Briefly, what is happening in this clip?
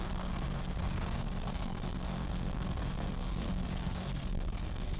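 Race car engine heard from inside the stripped, caged cabin, running loud and steady at a constant high pitch under racing load, with a dense rush of wind and road noise over it.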